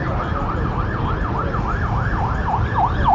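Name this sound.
siren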